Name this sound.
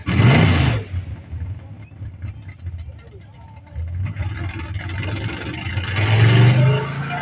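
truck engine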